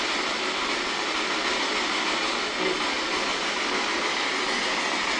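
Loud, steady static hiss from a spirit box, a radio that sweeps through stations and is played through an external speaker. It cuts off suddenly near the end.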